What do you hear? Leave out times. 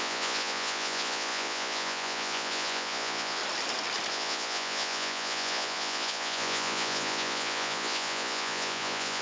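Heavy thunderstorm rain falling steadily into puddles and onto pavement, a dense hiss.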